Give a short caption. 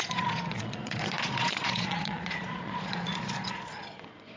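Handling noise: a plastic shopping bag being crinkled.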